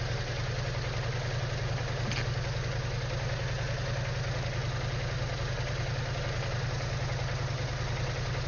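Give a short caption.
BMW maxi-scooter engine idling steadily while stopped.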